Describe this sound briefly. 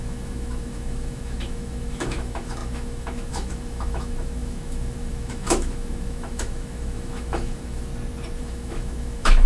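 Scattered small plastic clicks and taps from RAM modules and their packaging being handled, with a few sharper clicks.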